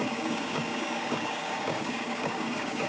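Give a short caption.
Nespresso Creatista Pro's automatic steam wand frothing milk in a stainless steel jug: a steady hiss.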